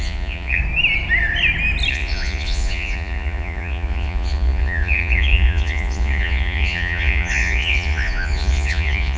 04:00 Brno, Lužánky - early spring morning, park ambience
(remote microphone: AOM5024HDR | RasPi2 /w IQAudio Codec+)